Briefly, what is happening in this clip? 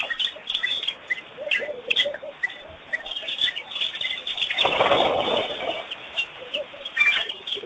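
Wild birds chirping and calling in many short notes, with some lower calls among them.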